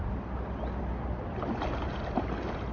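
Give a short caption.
Shallow river water running and lapping over stones, with a few brief splashes at the surface.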